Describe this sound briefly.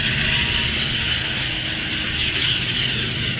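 Loaded coal train passing: the hopper cars' steel wheels rattle and click over the rails above a steady hiss.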